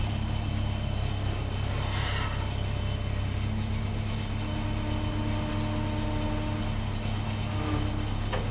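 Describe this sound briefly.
Skid steer running hard while its lift arms raise a stripped car body shell.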